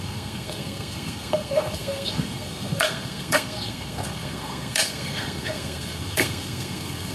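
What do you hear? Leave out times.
Steady quiet outdoor background with a few sharp knocks as garlic is peeled and trimmed with a small knife over a wooden board.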